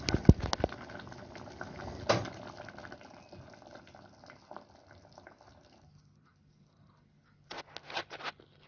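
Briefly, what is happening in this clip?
Red lentil and quinoa soup bubbling steadily at a simmer in a metal pot, with about five sharp knocks of a wooden spoon against the pot.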